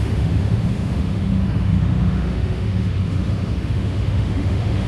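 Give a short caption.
Steady low rumble of road traffic.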